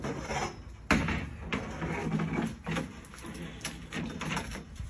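Metal scaffolding being handled: clanks and rattles of scaffold parts, with a sharp knock about a second in and another loud one near the end.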